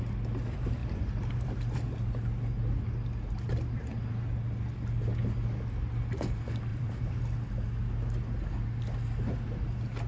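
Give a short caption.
Steady low drone of a large ship's engines, unchanging, with faint scattered ticks over it.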